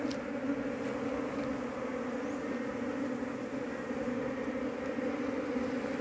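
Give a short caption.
Asian honey bee (Apis cerana) colony buzzing in a steady, dense hum, stirred up by a hand reaching into the nest.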